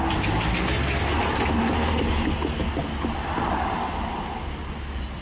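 Level crossing barriers rising after a train has passed. A steady hum cuts off just after the start, followed by a run of sharp clicks over a low rumble that fades toward the end.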